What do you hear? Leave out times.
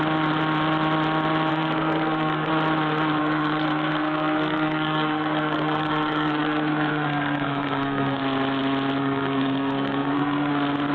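Stock CAG pocket bike's small two-stroke engine running at high, steady revs under way, heard close up from the steering head.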